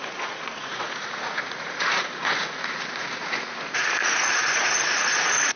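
Eggplant and tomato stew faintly crackling as it simmers in a frying pan, with a couple of soft knocks about two seconds in. About four seconds in, a louder, steady sizzle comes in and cuts off suddenly just before the end.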